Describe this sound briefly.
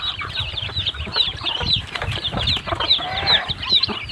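Chickens clucking over a constant dense run of high chick peeping as a mixed flock feeds, with a few low bumps.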